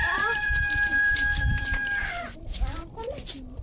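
A rooster crowing: one long held call, rising at the start and then holding steady for about two seconds before it breaks off.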